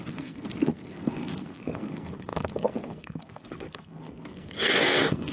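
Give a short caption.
Close-miked chewing of sweet potato pizza, with crunching crust, crackles and wet mouth sounds.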